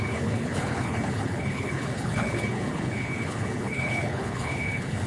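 A vehicle's reversing alarm beeping evenly, one short high beep about every three-quarters of a second, over the low rumble of an idling engine.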